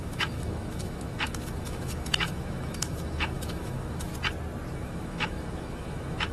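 A clock ticking steadily, one tick a second, over a faint low room hum.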